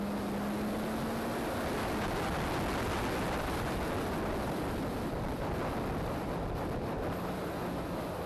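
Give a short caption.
Peugeot 106 1.6 16v four-cylinder engine at speed on a race track, with heavy wind rush on the microphone.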